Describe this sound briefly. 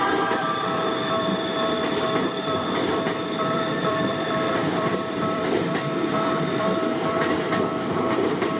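A Keikyu New 1000 series electric train of three coupled sets rumbles over the level crossing, its wheels clacking over the rail joints.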